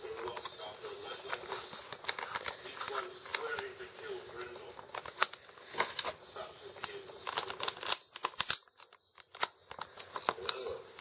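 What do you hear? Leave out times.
Action-figure blister packaging, cardboard card and plastic, being handled and torn open: crinkling, tearing and scattered clicks.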